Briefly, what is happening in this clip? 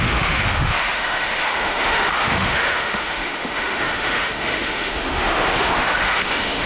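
Elan alpine skis scraping and hissing over packed, chopped-up snow while carving turns, mixed with wind rushing over the action camera's microphone.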